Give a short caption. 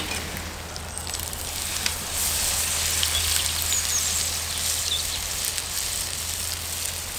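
Small birds chirping.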